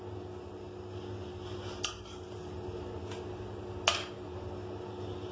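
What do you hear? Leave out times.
A metal spoon mixing salad in a ceramic bowl.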